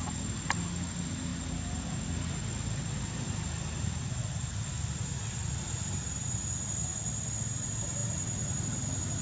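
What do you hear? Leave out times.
Steady outdoor background noise.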